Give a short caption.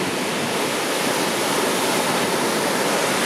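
Ocean surf breaking and washing over a rocky reef and shore, a continuous rushing of water that swells and shifts in level, with wind buffeting the microphone.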